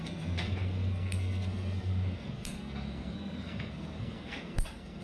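Steel nail clipper snipping a toenail: three sharp clicks, the loudest near the end, over a low steady hum.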